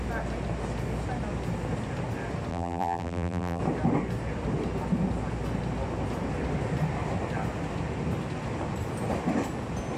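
Tobu Tojo Line electric commuter train running at about 80 km/h, heard from inside the carriage: a steady low rumble of wheels on rail.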